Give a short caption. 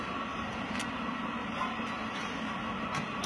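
Steady industrial machinery noise, with a few sharp knocks on metal.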